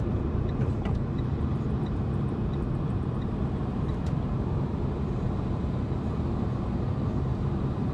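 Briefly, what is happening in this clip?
Renault Clio's engine and tyre noise heard from inside the cabin while driving, a steady low hum over road rumble.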